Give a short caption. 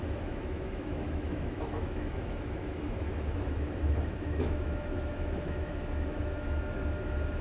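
Running noise inside a Nose Electric Railway 5100-series resistance-controlled electric train: a steady rumble of wheels and motors.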